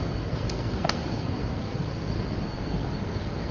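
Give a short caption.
Insects droning steadily at one high pitch.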